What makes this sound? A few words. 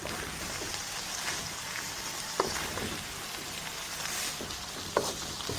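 frying food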